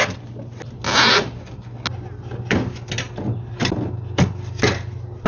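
Thick electrical cables rubbing and scraping as they are handled and pushed into inverter terminals: three short bursts, at the start, about half a second in and near the end, with small clicks and taps between.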